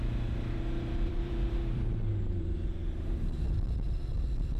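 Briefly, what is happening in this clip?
Toyota Hilux engine running at a steady pitch while the truck drives, with wind rushing past the open window.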